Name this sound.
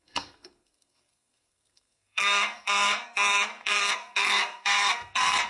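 fire alarm horn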